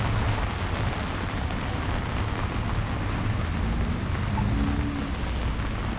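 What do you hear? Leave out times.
Heavy freezing rain falling steadily, a dense even hiss, over a low rumble of city traffic.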